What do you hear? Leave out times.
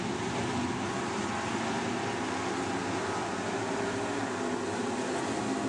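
Several dirt-track Super Stock race car engines running together in a steady, loud drone with wavering engine tones, the field circling slowly in line under caution.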